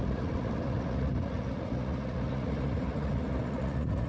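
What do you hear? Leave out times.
Leyland Clydesdale tanker lorry's Leyland 401 diesel engine running steadily as the lorry pulls slowly away, gradually fading.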